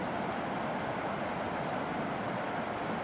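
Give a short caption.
Fast-flowing river water, a loud and steady rush with no breaks or changes.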